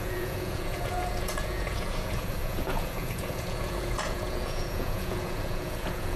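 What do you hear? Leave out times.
Chicken curry with its spice paste sizzling and bubbling in the cooking pot, with a few light clicks and pops scattered through.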